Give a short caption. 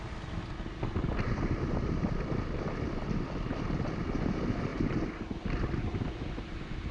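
Wind rushing over the camera's microphone on a moving Honda CD125T motorcycle, with its small air-cooled parallel-twin engine running steadily underneath.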